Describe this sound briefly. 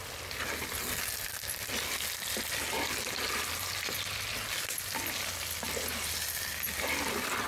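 Chopped tomatoes sizzling in hot oil with onions in a clay pot, stirred with a wooden spatula.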